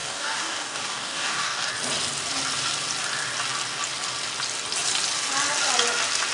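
Steamed dill-and-gram-flour squares shallow-frying in hot oil on a flat pan, sizzling steadily as more pieces are laid in. The sizzle swells a little about five seconds in.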